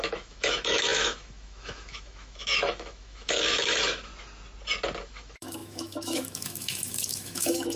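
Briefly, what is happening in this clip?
A small metal bowl scraped and rattled across a wooden floor in irregular bursts.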